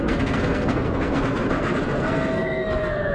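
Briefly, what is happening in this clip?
Roller coaster train being hauled up a steep lift hill: a steady, dense mechanical rattle from the lift, with brief squeaks a few times.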